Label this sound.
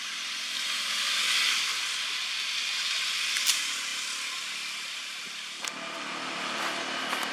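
monkeys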